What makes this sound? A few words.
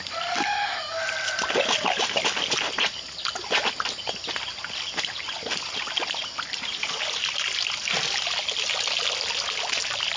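rooster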